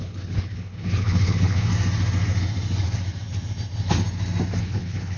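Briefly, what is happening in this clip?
Ford pickup truck's engine idling with a steady low hum.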